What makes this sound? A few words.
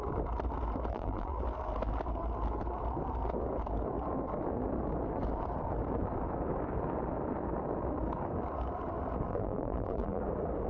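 bicycle riding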